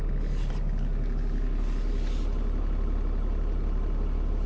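Ram pickup's diesel engine idling steadily, heard from inside the cab as a low, even rumble.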